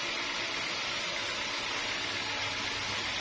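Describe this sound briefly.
Vertical band sawmill running steadily as its blade rips lengthwise through an acacia mangium log, an even mechanical hiss and whine of the blade in the wood.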